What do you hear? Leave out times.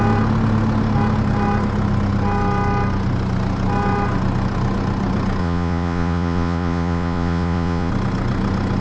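Toy-vehicle engine sound running steadily.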